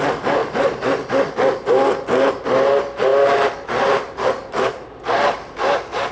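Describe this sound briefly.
Hand-held immersion blender pureeing a pot of cooked lentil peas into soup.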